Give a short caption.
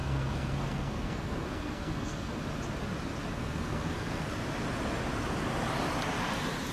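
Urban road traffic: cars and vans driving past, engines running and tyres on the road.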